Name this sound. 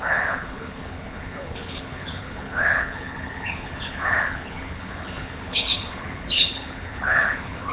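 animal calls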